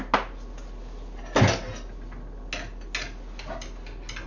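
Kitchen utensils clacking and knocking against dishes: a string of separate sharp clinks, the loudest about one and a half seconds in.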